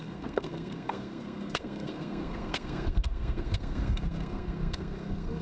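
Machete chopping into a green coconut: a quick series of sharp chops over the low rumble of road traffic, which swells about halfway through.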